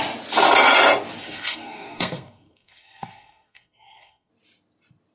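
Stainless steel saucepan handled and a spatula scraping thick pastry cream out of it, clattering for about three seconds and ending in a sharp knock, then only a few faint taps.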